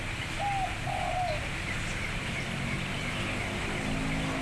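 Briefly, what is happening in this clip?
Spotted dove (tekukur) cooing.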